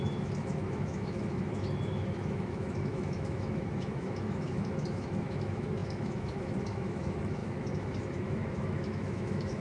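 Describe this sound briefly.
Battered chicken pakoras deep-frying in hot oil in a wok: a steady sizzle with many small high crackles and pops throughout.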